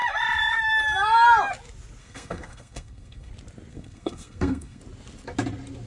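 A rooster crowing once: one call lasting under two seconds, held level and then ending on a note that rises and falls. A few faint knocks follow.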